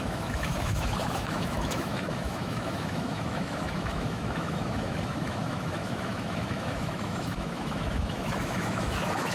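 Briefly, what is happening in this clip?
Shallow mountain stream running over rocks, a steady rushing.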